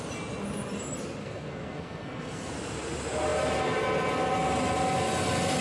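Steady rumble of a freight train rolling by. About three seconds in, a five-chime locomotive air horn on the CSX GP40-2 and road slug set starts and is held, louder than the rumble, several notes sounding together.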